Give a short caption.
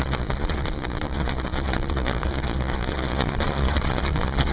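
Onboard sound of a 750 cc inline-four sport motorcycle at speed, its engine note rising and falling with the throttle through the bends, under heavy wind noise on the microphone.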